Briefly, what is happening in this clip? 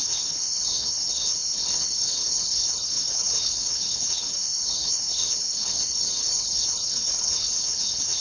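Steady, high-pitched chirring of insects.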